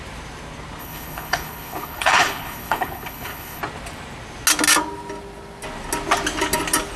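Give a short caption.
Collapsible aluminium scissor ladder being folded shut and stowed.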